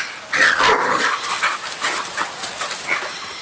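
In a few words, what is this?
dog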